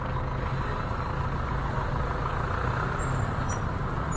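Steady traffic noise on a crowded street: cars and motorcycles running slowly, with a low engine rumble.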